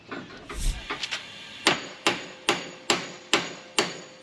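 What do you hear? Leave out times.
Hammer striking steel at a semi-trailer's sliding tandem, pounding the slider's locking pins.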